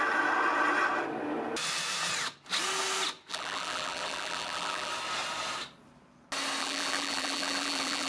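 A small lathe spinning a shiny metal part while a hand-held blade cuts into it, then a cordless drill drilling into a hammer head in several runs, stopping briefly about five and a half seconds in and running again for about two seconds.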